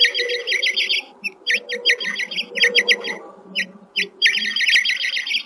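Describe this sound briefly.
House finch nestlings begging to be fed.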